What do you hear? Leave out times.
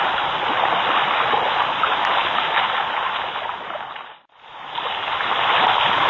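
Water churning and bubbling in a jetted walk-in bathtub with its jets running: a steady rushing.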